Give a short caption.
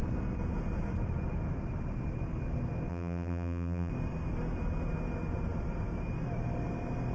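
Motorcycle engine running steadily at cruising speed, with heavy wind and road noise; the engine pitch drifts gently up and down as the throttle changes on the curves.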